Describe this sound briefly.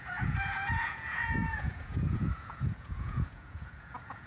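Roosters crowing, with clucking between the crows.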